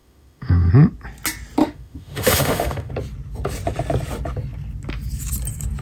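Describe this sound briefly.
Handling noise from a resin watch and strap being turned and flexed in the hands.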